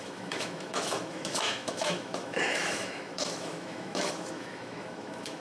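A utensil scraping and knocking against a stainless steel mixing bowl as sticky bread dough is scraped out onto flour: a series of irregular clicks and knocks, with a short scrape about two and a half seconds in.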